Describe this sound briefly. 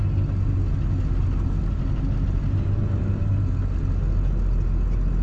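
Tractor's diesel engine running steadily, heard from inside the cab.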